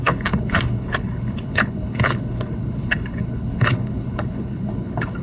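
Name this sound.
fountain pen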